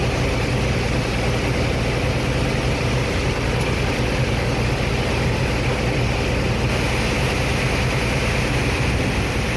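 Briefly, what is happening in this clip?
Dredger pump machinery unloading sand from a barge, running with a steady low hum, over the constant rush of a high-pressure water jet washing the sand toward the suction pipe.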